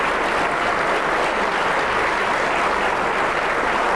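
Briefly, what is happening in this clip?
A large audience applauding steadily, with dense, unbroken clapping.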